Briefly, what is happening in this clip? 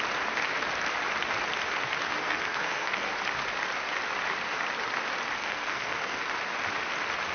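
Large theatre audience applauding.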